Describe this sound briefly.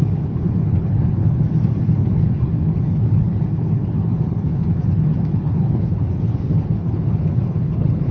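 Steady cabin noise of a Boeing 777-300ER in flight: the deep, even rumble of its GE90 engines and the airflow over the fuselage, heard from an economy seat.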